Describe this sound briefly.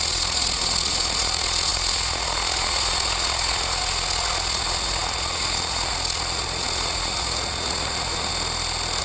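Align T-Rex 600E Pro electric RC helicopter heard from its own canopy: the main rotor's steady low hum and the electric motor's high whine, running on a 6S battery instead of 12S, with strong wind on the microphone.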